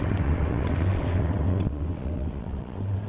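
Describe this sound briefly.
Engine and road noise of a moving vehicle heard from on board.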